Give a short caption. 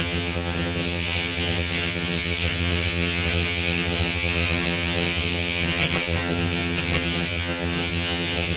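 Steady rush of wind and road noise on the camera microphone of a road bike riding at about 40 km/h, with a few faint clicks.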